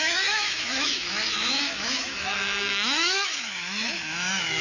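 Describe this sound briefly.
Small nitro engine of an HPI radio-controlled car, revving up and down over and over as the car is driven around. Its pitch keeps swooping high and dropping back.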